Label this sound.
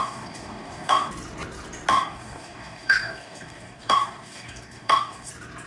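metronome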